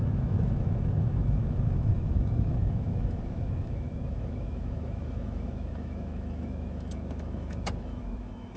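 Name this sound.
car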